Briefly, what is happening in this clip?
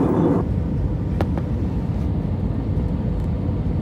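Steady cabin noise inside an Airbus airliner in flight: engine and airflow noise as a constant rush.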